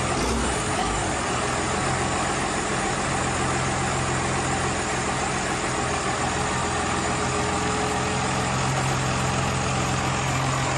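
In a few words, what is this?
tractor engine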